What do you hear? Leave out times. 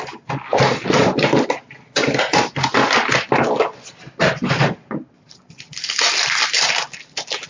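Upper Deck hockey card box and its card packs being torn open by hand.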